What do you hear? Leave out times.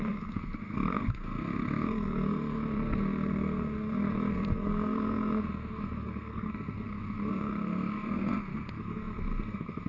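2006 Honda CRF250R's single-cylinder four-stroke engine running under way, its revs rising and falling with the throttle.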